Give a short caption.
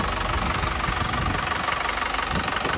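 Komatsu FD20-11 forklift's diesel engine idling with a steady clatter.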